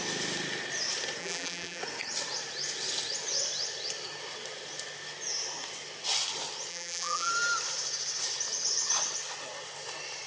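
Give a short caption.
Infant long-tailed macaque giving short whimpering cries, each a quick rise-and-fall.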